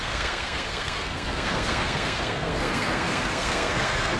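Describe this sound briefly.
Wind buffeting the microphone in a steady rumble over the wash of sea waves.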